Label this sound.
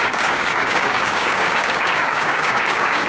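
applause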